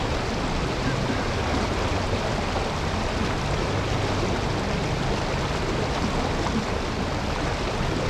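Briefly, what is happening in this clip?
Steady rushing of running water, an even hiss that holds level throughout without breaks.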